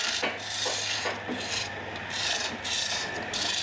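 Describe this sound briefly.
A hand-held turning tool cutting into a spinning wooden table leg on a wood lathe: a run of short scraping cuts in quick succession over the lathe motor's steady low hum.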